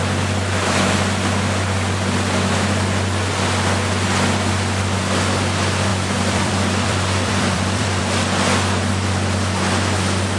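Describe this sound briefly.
Tour boat under way: a steady low engine drone under the rush of water past the hull and wind on the microphone.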